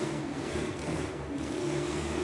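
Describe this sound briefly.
Vintage motorcycle engine running at a steady, fairly even speed as the bike rides round the wooden wall of death, with only slight rises and falls in the note.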